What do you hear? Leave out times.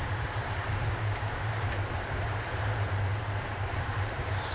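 Steady wind buffeting on the microphone of a camera mounted on a racing bicycle at race speed: a constant low rumble over an even rushing hiss.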